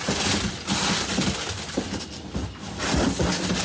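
Boxes and packaging being rustled and bumped as they are handled, in irregular bursts with a few knocks, busiest about two and a half seconds in.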